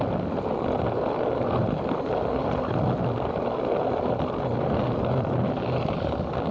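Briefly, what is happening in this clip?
Battery-powered Plarail toy train running along plastic track: a steady motor whir mixed with the rolling, scraping rattle of its wheels, heard close up.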